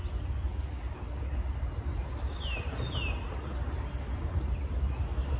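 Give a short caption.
Several songbirds calling.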